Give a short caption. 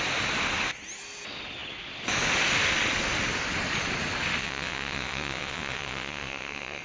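Onboard sound of a 50 mm electric ducted fan on a small RC foam jet in flight.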